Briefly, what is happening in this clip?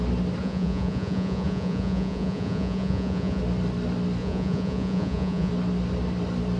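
Maytag top-load washer spinning its stainless tub, a steady motor hum with a constant low tone.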